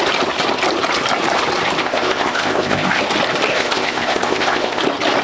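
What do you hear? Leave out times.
A pen of black pigs feeding at troughs on wet feed: a steady dense mix of grunting and wet chewing and slurping.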